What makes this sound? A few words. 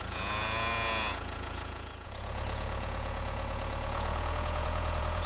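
cow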